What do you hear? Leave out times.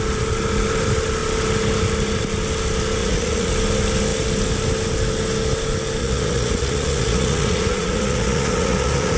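Tohatsu outboard motor driving an inflatable boat under way.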